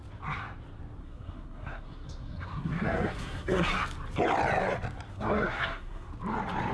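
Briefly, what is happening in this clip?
Two dogs growling and barking in rough play, a quick irregular run of short outbursts.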